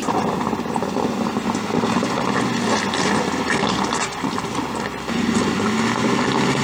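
Tyres of a 2019 Mercedes-Benz G-Class crunching over loose rocks and gravel, with many irregular cracks and pops of stones under a low steady engine hum.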